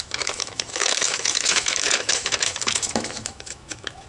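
Paper liner of a roll of Zots adhesive dots crinkling and rustling as it is unrolled and handled, a dense patter of crackles that thins out toward the end.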